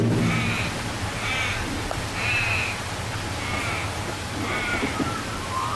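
A bird calling over and over, about one short call a second. A dull thump comes just after the start, and a sharp click about two seconds in.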